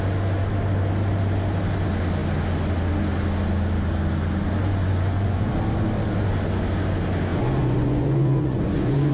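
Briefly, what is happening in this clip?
200 hp Mercury outboard running with the boat under way, with wind and water rushing past.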